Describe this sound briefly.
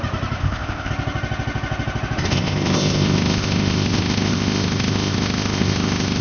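Woodland Mills HM130MAX bandsaw mill running under power as its blade cuts a large fir log, a steady engine sound whose note shifts several times. The mill is dragging like a car with the emergency brake half on, a sign that something is wrong with it.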